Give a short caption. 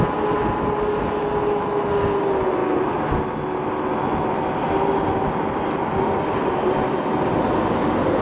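Kaabo Wolf King GT electric scooter's dual hub motors whining under way, the pitch dipping and rising as the speed changes, over steady wind and road noise.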